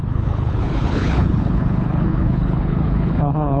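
A two-wheeler's engine running at a steady cruising speed, heard with wind and road noise on the microphone; a brief louder rush comes about a second in.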